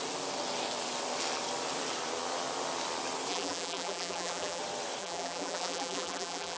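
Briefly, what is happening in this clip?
Steady outdoor hiss with a faint wavering hum underneath, unchanging throughout.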